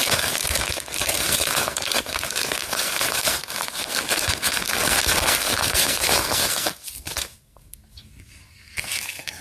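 Thin clear plastic crinkling and crackling as an item is pulled out of a pocket letter's plastic pocket sleeve, handled continuously, then stopping about seven seconds in.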